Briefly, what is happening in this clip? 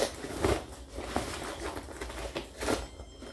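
Rustling and soft knocks of things being moved around inside a fabric school backpack, in short irregular bursts.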